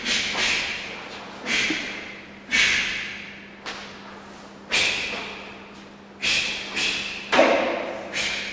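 Karate kata: a sharp sound with each technique, the snap of the gi together with forceful breaths, echoing off the bare walls of a large hall. About a dozen come in uneven groups, each sudden and fading within a second.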